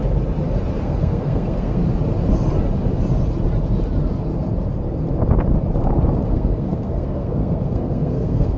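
1898 Hudson Bros-built electric tram C 29 running along its track: a steady low rumble and rattle of the wheels on the rails and the old car body, with a brief sharper sound about five and a half seconds in.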